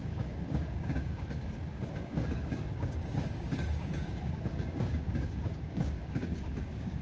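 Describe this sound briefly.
Open-top freight gondola wagons rolling past at close range: a steady rumble of steel wheels on the rails with continual clickety-clack over the rail joints.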